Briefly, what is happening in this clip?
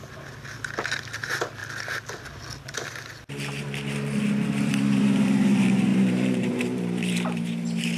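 Strips of fresh coconut leaf rustling and crackling as they are threaded and pulled tight by hand.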